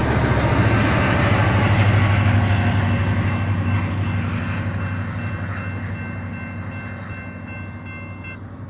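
Diesel locomotive at the tail of a BNSF coal train passing close by, its engine and wheels rumbling on the rails, then fading steadily as the train moves away. A steady high ringing tone sounds over it and stops suddenly about eight seconds in.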